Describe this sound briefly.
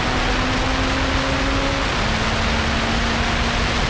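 Lotus sports car at speed on a race track, heard from onboard: a steady rush of wind and road noise, with the engine's note climbing slowly in pitch under acceleration and falling back a few times at shifts or lifts.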